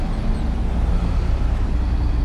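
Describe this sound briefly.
Steady low rumble of engines and road traffic, with a faint steady hum over it.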